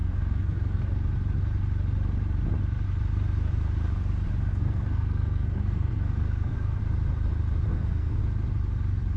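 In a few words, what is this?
motorcycle engine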